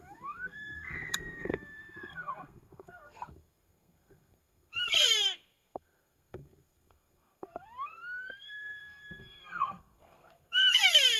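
Bull elk bugling twice, each time a whistle that climbs, holds high for about two seconds and then drops away. Twice, about five seconds in and near the end, comes a much louder, short call that sweeps steeply down in pitch.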